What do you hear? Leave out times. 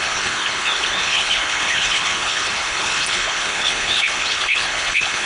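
Oriental reed warbler singing.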